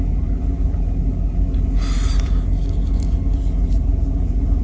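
A vintage Schrade Old Timer 125OT liner-lock folding knife being handled and its blade opened: a brief scrape about two seconds in and a few faint clicks, over a steady low background rumble.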